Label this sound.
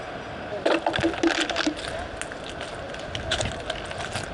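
bottles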